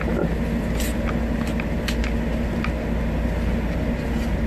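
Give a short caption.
Steady low hum of a room air conditioner running, with a few faint ticks and rustles from hands wrapping a fabric strip around millinery wire.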